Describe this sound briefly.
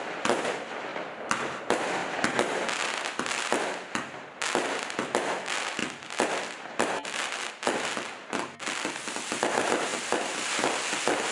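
Black Cat Nightscape firework cake firing in a continuous barrage: rapid launch thumps and bursts over a hissing, crackling wash.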